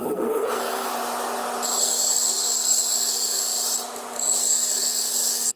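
Motor-driven Scotch-Brite wheel spinning up with a rising whine, then running steadily, with a hissing scrub added twice as the steel shaft is held against it to knock down a burr so bearings will slide on. The sound cuts off suddenly about five and a half seconds in.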